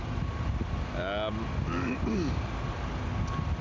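Steady, loud low rumble of outdoor background noise, with two brief wordless sounds from a man's voice about a second and two seconds in.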